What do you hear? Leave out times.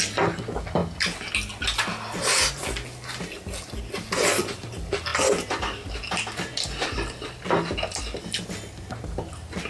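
Close-miked eating sounds: irregular crunching and chewing of fried chicken, with sharp clicks and rustles from gloved hands handling the chicken and the plate, over a faint low hum.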